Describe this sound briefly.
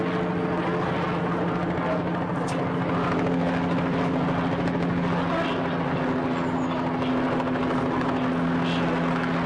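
Helicopter flying overhead: a loud, steady rotor beat with the hum of its engine.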